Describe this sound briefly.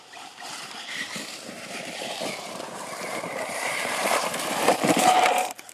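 Arrma Typhon 6S electric RC buggy being driven hard over dirt and dry leaves: motor whine rising and falling with the throttle, with tires scraping and kicking up dirt.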